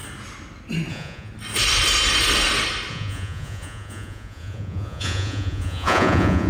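Heavy thuds: a small knock, then a loud thud about one and a half seconds in that rings on briefly, and two more near the end.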